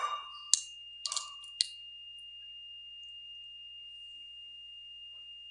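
Two sharp computer mouse clicks about a second apart, each just after a softer short rustle, as playback is started; then only a steady faint high whine and low hum.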